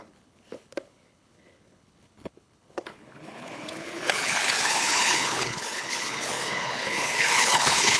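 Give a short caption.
Motorised Lego toy train running along its plastic track.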